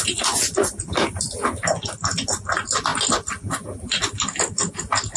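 Close-miked mouth sounds of someone chewing food, with wet smacking and a run of small sharp clicks.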